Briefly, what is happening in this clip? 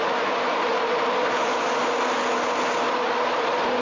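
Electric intercity passenger trains running along the station platforms: a steady, loud rolling noise of wheels on rail with a steady hum beneath it.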